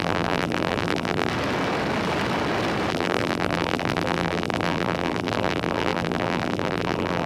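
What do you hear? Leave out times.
Steady, loud rush of wind over an onboard camera's microphone on a flying radio-controlled fighter-jet model, with the plane's motor running as a faint steady whine underneath.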